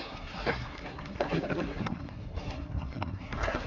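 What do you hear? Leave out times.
Water splashing and irregular thumps as a big yellowfin tuna is gaffed alongside a kayak and hauled aboard, the fish thrashing at the surface and knocking against the hull, with wind on the microphone.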